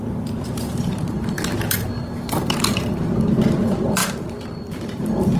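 A few scattered sharp clicks and cracks, the loudest about four seconds in, over a low steady hum.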